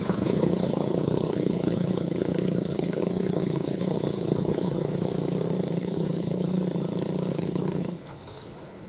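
Vehicle engine running steadily at an even pitch. About eight seconds in it cuts off abruptly and gives way to a much quieter, steady engine hum.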